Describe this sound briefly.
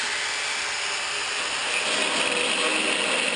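Angle grinder running without a break, its abrasive disc cutting through 1/8-inch mild steel sheet. The motor's tone shifts a few times as the load on the disc changes.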